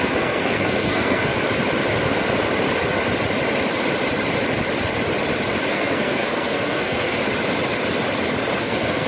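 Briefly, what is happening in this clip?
Sea waves washing onto the shore in a steady rushing noise.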